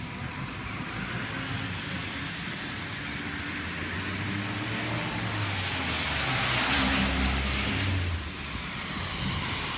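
Cars passing on a rain-wet road: the hiss of tyres on wet asphalt with a low engine hum, swelling to a peak about seven seconds in and dropping off sharply just after, then a second, softer pass.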